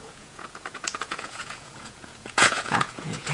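Crinkling and rustling of bubble wrap, tissue and gift wrap as wrapped presents are handled in a cardboard parcel. About two and a half seconds in comes a short, louder burst of noise.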